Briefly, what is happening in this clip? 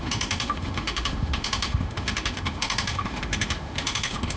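4000 kg hand winch (come-along cable puller) being cranked under load.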